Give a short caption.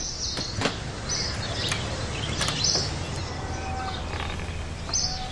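Garden birds chirping with short, high, repeated calls over a steady low hum and scattered small clicks.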